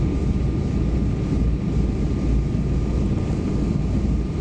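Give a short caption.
Cabin noise of a Boeing 777-200ER taxiing: a steady low rumble from the engines and the wheels rolling over the taxiway, with a thin steady whine above it.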